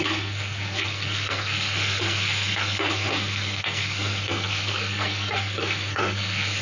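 Spatula stirring chopped onion, capsicum and spice powder frying in a metal kadai: a steady sizzle with irregular scrapes and clinks of the spatula against the pan, about one or two a second.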